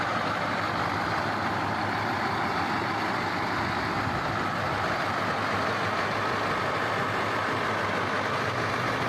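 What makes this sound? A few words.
truck engine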